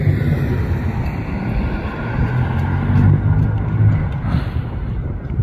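Approaching diesel freight locomotives, led by a GE C45ACCTE, their engines making a steady low rumble.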